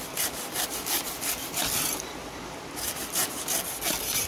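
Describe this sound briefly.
A cleaver slicing the rind off a pineapple in irregular bursts of rasping strokes, with sharper knocks against a wooden chopping board.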